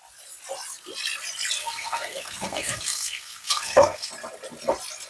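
Tap water running and splashing into a cast iron skillet in a sink as a hand swishes and rubs it out, with a few sharper knocks. The loudest knock comes about four seconds in.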